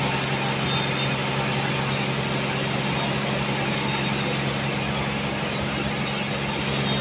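Large sawmill band saw running steadily as its blade cuts lengthwise through a trembesi (rain tree) log into a slab: a constant machine hum under an even sawing hiss.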